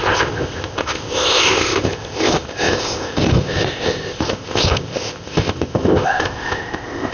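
Irregular knocks, clicks and rustling of gear being handled and moved around in the back of a car, with a few sharper thuds about three, four and a half and seven seconds in.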